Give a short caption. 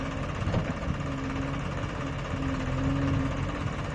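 Tractor diesel engine running at a steady speed.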